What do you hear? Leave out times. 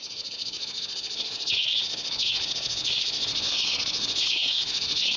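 Insects chirring.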